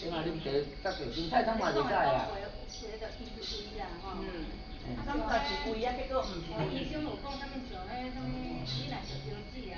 太麻里車站, Taimali Township, Taitung County - At the train station platform
At the train station platform, Train arrives at the station, Bird cry, Station Message Broadcast, Chicken roar, A group of seniors chatting
Taimali Township, 站前路2號, March 2018